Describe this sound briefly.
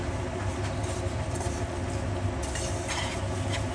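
Steady whirring hum from the stove as oil heats in a frying pan.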